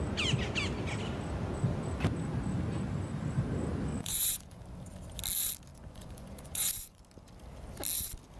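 Outdoor ambience with a few short bird chirps and a low rumble, then five short, loud ratcheting buzzes a little over a second apart: a fly reel's click-pawl drag as line is pulled off it in quick strips before casting.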